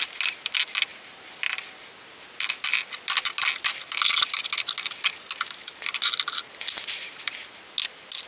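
Lipstick tubes clicking and tapping against a clear acrylic organizer as they are set into its slots: a run of irregular light clicks, with a short pause about one and a half seconds in.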